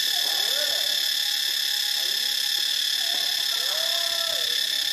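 Cicadas singing in a steady, continuous high-pitched drone that does not vary in strength.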